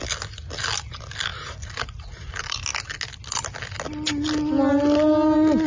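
Crunching and chewing of small fried rice-field crabs, shell and all, in many sharp crunches. Near the end a long hummed "mmm" comes in and drops in pitch as it ends.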